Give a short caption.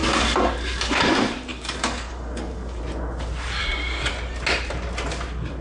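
A few metal clunks and knocks from a VW Bay Window bus's engine shifting against the body on a floor jack as it is worked loose for removal.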